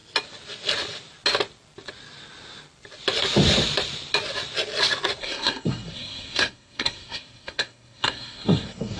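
A spoon clicking and scraping against a small bowl as rose water is spooned into gram flour. Irregular taps throughout, with a denser stretch of scraping about three seconds in.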